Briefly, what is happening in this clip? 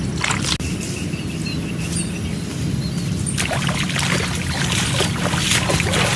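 Rustling through grass and splashing in shallow muddy water while fish are caught and handled by hand, with many short scuffs and slaps over a steady low hum.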